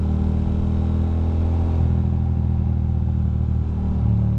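2006 Ducati Monster 620's air-cooled L-twin engine running steadily at an easy cruise, with wind rush. Its note shifts slightly about two seconds in and again about four seconds in.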